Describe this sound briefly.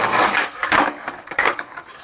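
Skateboard wheels rolling over concrete and asphalt.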